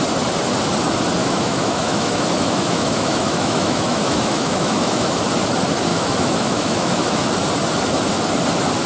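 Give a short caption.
Waterfall in full flood: a loud, steady rush of water pouring over a wide rock ledge and across flooded ground below.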